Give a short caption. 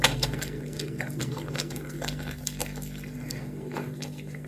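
Bars of soap squeezed and rubbed between wet hands in a basin of sudsy water: irregular squelching and crackling of lather. A faint steady low hum runs underneath.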